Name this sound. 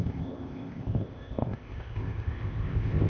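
ship engine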